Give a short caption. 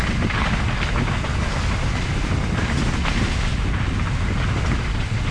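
Steady, heavy low rumble of wind buffeting an action camera's microphone while riding along a dirt trail.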